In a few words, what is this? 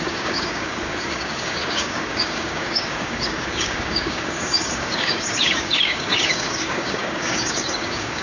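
finch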